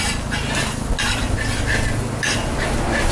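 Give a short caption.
Long metal spatula scraping and stirring fried rice around a large metal wok in a run of short strokes.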